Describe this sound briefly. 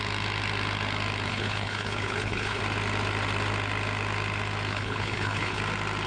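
A Komatsu PC210 excavator and a star screener running steadily together: a constant low drone that keeps the same pace throughout.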